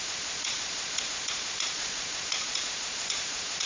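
Interactive whiteboard pen tip clicking against the board as numbers are written: about eight short, sharp ticks at uneven intervals over faint hiss.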